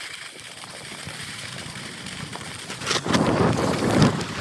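Skis running over snow during a downhill run, heard sped up to double speed: a steady hiss that turns louder and rougher after about three seconds.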